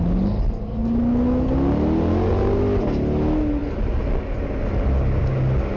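Chevrolet C7 Corvette Stingray's 6.2-litre V8 accelerating, its note rising and dropping back at upshifts about a half and three seconds in, then settling to a steady cruise. Wind noise over the open top runs underneath.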